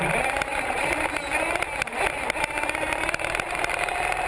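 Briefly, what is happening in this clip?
HPI Savage radio-controlled monster truck's motor running continuously as it drives over grass, its pitch rising and falling with the throttle, heard from a camera mounted on the truck itself.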